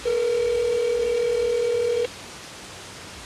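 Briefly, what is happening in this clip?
Call tone from a mobile phone's speaker.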